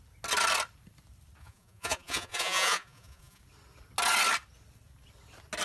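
Steel shovel scooping and tossing decomposing chicken manure, its blade scraping along the hard floor about five times, each stroke a short rasping scrape. The pile is being turned and mixed so that its heat escapes.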